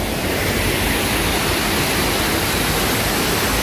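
Steady rush of falling water from a waterfall, getting a little louder and brighter about a second in.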